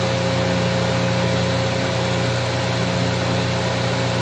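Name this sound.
hum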